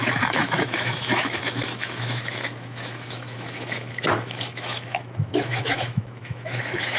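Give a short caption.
Thin plastic bag crinkling and rustling in irregular bursts as it is handled and wrapped around a glass vase.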